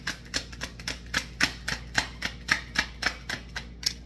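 A tarot deck being shuffled by hand, packets of cards clicking against each other about four times a second in a steady rhythm.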